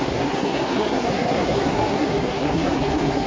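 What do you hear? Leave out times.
Ocean surf breaking and washing up the sand in the shallows: a steady rushing wash of waves.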